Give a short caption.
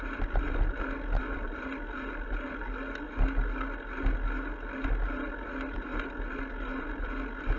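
Bicycle rolling along a paved path, heard from a camera on the bike.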